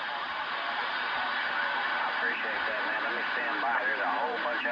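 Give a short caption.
Galaxy DX2517 CB radio receiving channel 38 lower sideband: several garbled, warbling sideband voices talking over one another through static, with a steady whistle under them. It is the sound of an overcrowded call channel where nobody can be understood.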